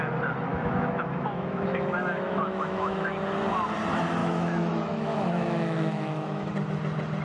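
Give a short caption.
A pack of racing hatchback engines running hard as the cars pass on the circuit, several engine notes rising and falling together as they brake and accelerate.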